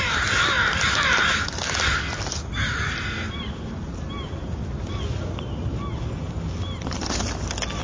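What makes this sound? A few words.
crow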